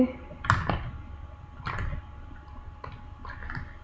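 A short steady hum at the start, then scattered light clicks and clatter of makeup products being handled and picked up.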